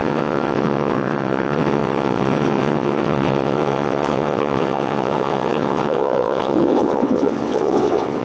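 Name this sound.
backhoe loader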